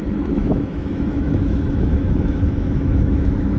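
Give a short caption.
Steady low rumble of a car in motion, heard from inside, with a faint steady drone.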